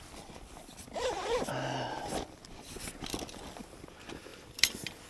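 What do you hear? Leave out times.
Rustling and knocking of a wooden ice-fishing tip-up being pulled out of a padded carrying bag, with crunching steps in snow.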